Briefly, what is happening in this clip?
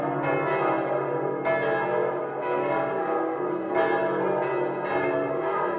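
The Domtoren's full peal: all its large bronze swinging bells, rung by hand, striking together in a dense, unbroken stream of overlapping strokes, with each bell's hum ringing on under the next strikes. It is heard loud and close from inside the bell chamber.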